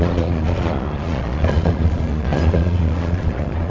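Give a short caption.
Freight train of open gondola wagons rolling past, the steel wheels knocking over rail joints in a steady stream of irregular clacks over a low rumble. The clatter carries on as the rear of the train moves away down the track.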